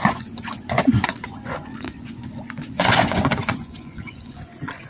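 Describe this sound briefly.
Water being bailed out of a wooden boat with a tin can: faint, intermittent sloshing and splashes of poured water.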